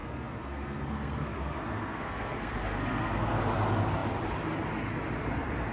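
Road traffic: a motor vehicle passing along the street, its engine and tyre noise swelling to its loudest about three and a half seconds in, then fading.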